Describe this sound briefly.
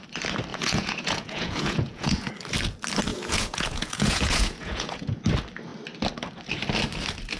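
Toy cars being crushed under stomping boots: a dense, irregular run of cracking, crunching and crinkling snaps that goes on throughout.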